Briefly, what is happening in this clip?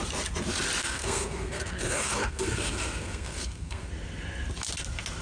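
Cardboard shipping box being opened by hand, its lid and flaps scraping and rustling as they are folded back.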